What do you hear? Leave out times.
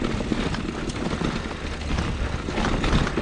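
Mountain bike riding over a rocky dirt trail: 29-inch Maxxis Dissector knobby tyres crunching and rolling on dirt and stones under a steady low rumble.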